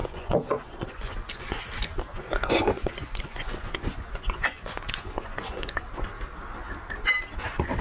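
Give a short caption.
Close-miked eating sounds: irregular clicks and scrapes of a metal spoon and knife working marrow out of spiced beef bones on a plate, mixed with mouth and chewing sounds.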